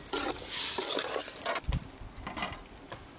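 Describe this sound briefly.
Raw broiler chicken pieces sizzling as they fry in hot oil and onion-tomato masala in a metal pan.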